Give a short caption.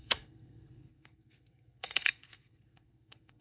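Printed plastic protective film being peeled off a new iPod touch screen, giving a faint peeling hiss and a scatter of sharp plastic crackles and clicks, with the device handled in between.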